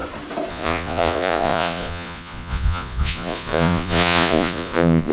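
Dogs panting, a run of short breathy strokes, with one louder breathy rush about four seconds in and a few short high sounds near the end.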